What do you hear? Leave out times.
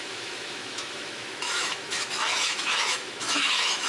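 Mushrooms sizzling in a skillet with a little water cooking down, while a slotted metal spatula scrapes and stirs them round the pan in frequent, uneven strokes over a steady hiss.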